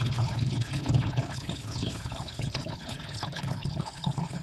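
Antifreeze running steadily from a hose into a plastic bottle as the engine's coolant is pushed out under pump pressure, with a low steady hum underneath.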